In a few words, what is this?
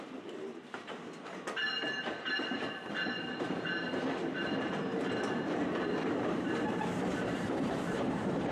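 passenger train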